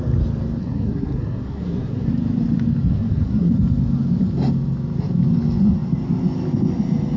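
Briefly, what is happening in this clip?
Low, steady rumbling noise with a faint steady hum under it, and a few faint clicks.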